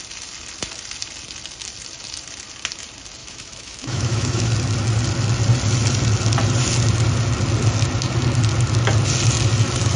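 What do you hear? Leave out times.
Shami kababs frying in oil on an iron tawa, sizzling.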